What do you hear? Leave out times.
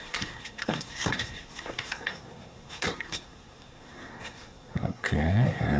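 Small plastic model-kit parts clicking and tapping as they are handled and test-fitted: a scattering of light, irregular clicks.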